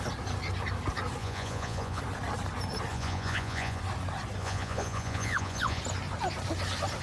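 Small white puppies, faint, with two short high squeaks a little past the middle, over a steady low hum.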